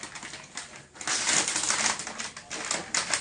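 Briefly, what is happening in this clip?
Crisp packet crinkling and rustling as a Labrador puppy's head moves around inside it.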